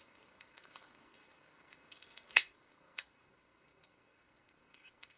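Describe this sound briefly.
Scattered small clicks as a plastic part of a VeriFone 3750 card terminal is worked at by hand to break it open.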